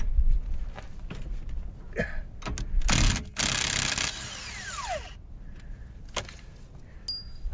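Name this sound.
impact wrench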